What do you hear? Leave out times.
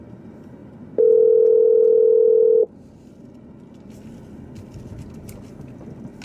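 Ringback tone of an outgoing phone call.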